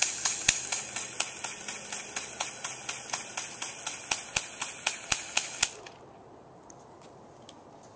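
Airsoft gun firing a rapid string of sharp shots, about three to four a second over a steady hiss, which stops suddenly about five and a half seconds in.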